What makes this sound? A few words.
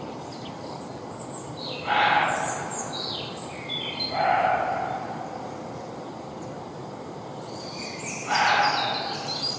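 roe deer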